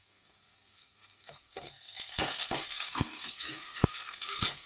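Onions, chillies and freshly added ginger-garlic paste frying in oil in a non-stick kadai, stirred with a spatula. The sizzle starts about two seconds in, with the spatula knocking against the pan about twice a second.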